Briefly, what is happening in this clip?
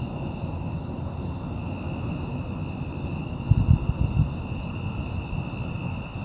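Crickets and other night insects chirping steadily at several pitches, one of them in an even, repeating pulse.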